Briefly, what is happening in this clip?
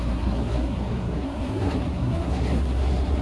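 Isuzu KL-LV280N1 city bus underway, heard from inside the cabin: steady engine and road noise.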